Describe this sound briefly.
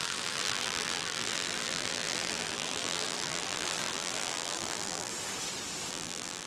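Ocean surf breaking on a sandy beach, its rushing wash swelling and easing as one wave after another rolls in.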